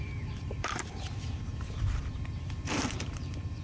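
Handling noise from a small plastic pocket radio case being turned over in gloved hands: a sharp click about a second in and a brief rustle near three seconds, over a faint steady hum.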